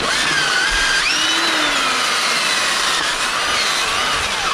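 Power tool spinning a wire brush wheel against a worn ATV front brake drum hub, scrubbing off grime and smoothing its ridges. It starts abruptly, and the motor's whine rises and dips as it runs.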